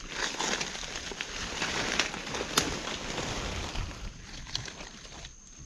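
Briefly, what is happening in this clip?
Rustling and crunching of dry forest-floor leaf litter as wild mushrooms are searched out and picked by hand, with a few sharp clicks among the rustle.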